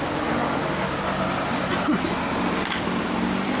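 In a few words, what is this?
ambient noise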